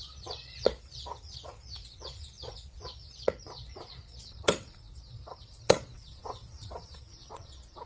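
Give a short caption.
A large kitchen knife chopping chicken on a wooden stump, giving sharp irregular knocks.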